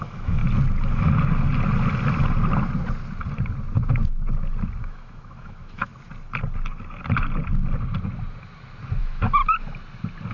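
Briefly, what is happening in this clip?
Sea water rushing and splashing around a kayak as it is paddled and surfed through breaking waves, with scattered paddle splashes.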